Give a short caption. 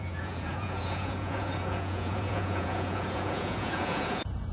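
Zoomlion crawler bulldozer pushing rock and dirt: its diesel engine runs under load while the steel tracks grind and squeal.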